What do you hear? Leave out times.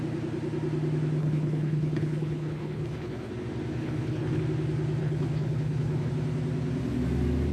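IFA 6VD14 six-cylinder marine diesel engine running with the boat under way, a steady deep drone.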